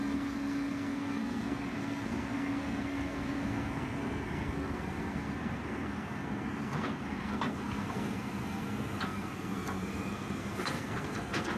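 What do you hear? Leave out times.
2003 John Deere 330C LC crawler excavator running on its Deere diesel.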